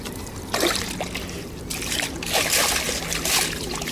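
Water splashing and trickling as a landing net is lowered and worked in shallow water to let a carp swim out. Irregular splashes, a louder one a little under a second in and a busier stretch in the second half.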